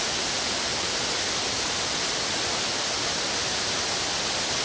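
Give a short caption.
Steady, loud hiss that stays unchanged throughout.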